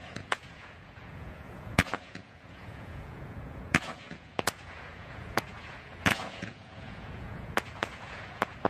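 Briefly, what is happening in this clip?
Criss Cross 16-shot, 200-gram consumer firework cake firing.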